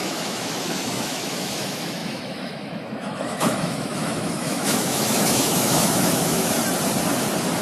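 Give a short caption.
Ocean surf breaking and washing up a sandy beach.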